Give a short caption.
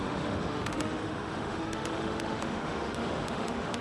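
Electric motor and propeller of a Precision Aerobatics Extra 260 radio-controlled model airplane in flight, recorded from a keyfob camera taped under the airframe, with heavy wind rush over the microphone.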